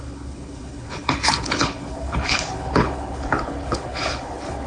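Metal spoon clicking and scraping against a plastic food container while spreading cream cheese on French toast: a run of light, irregular clicks and taps starting about a second in, the loudest about three seconds in, over a faint steady hum.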